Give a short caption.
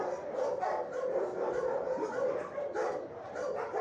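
Many shelter dogs barking and yipping at once in a kennel block, a dense, continuous overlapping din that never lets up.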